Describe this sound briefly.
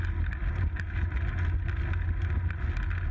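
Steady loud low rumble of wind and road vibration from a bicycle rolling over stone paving, picked up by a seat-post-mounted GoPro.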